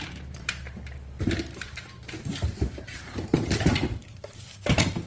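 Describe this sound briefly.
Irregular knocks and clatter of used chainsaw parts, plastic housings and handles, being handled and set down on a concrete floor.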